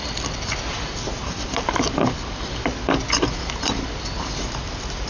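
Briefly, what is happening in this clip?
Small metal parts of an old single-action revolver being worked loose by hand: faint, scattered metallic clicks and light taps.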